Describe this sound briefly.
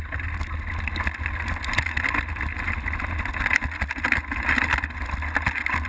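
Mountain bike descending a rough dirt and rock trail, heard from a GoPro on the handlebars: a constant low rumble of wind and riding noise with frequent small rattles and knocks from the bike over uneven ground.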